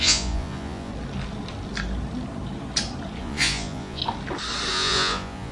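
Close-up eating sounds: a few short, wet mouth clicks and smacks while chewing, then a hiss lasting about a second near the end.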